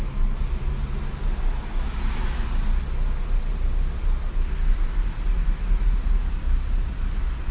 cologne, autobahnabfahrt - innere kanalstrasse, im verkehr
abfahrt von der a 57 in die kölner ampelzone - stehverkehr nachmittags - parallel ausfahrende fahrzeuge
soundmap nrw: social ambiences/ listen to the people - in & outdoor nearfield recordings
27 August 2008, 21:25